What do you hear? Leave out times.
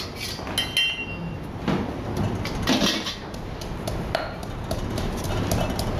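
A metal spatula scraping and knocking against a steel wok.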